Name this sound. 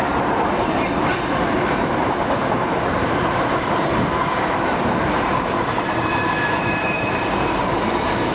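freight train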